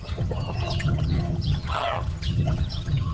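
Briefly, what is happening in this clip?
Raw pork being washed by hand in a plastic basin of water.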